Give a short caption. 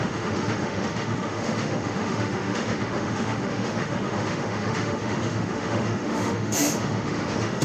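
Washing machine running: a steady, dense mechanical noise.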